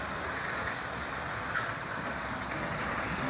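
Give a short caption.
Mercedes-Benz car-transporter truck, loaded with cars, driving past on a street: steady engine and road noise.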